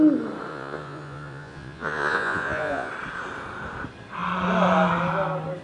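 A man making drawn-out wordless vocal sounds: a falling glide at the start, then long held stretches about two seconds in and again near the end.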